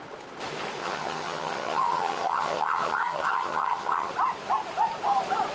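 Stream water running over rocks at a small waterfall, a steady hiss throughout. About one and a half seconds in, a person's voice lets out a rapid run of about a dozen short, high cries, about three a second, louder than the water.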